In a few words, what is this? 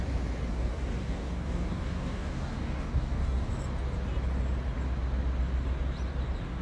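traffic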